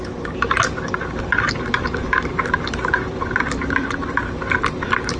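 Spoon stirring coffee in a cup of hot water, clinking lightly against the cup in quick, light ticks several times a second.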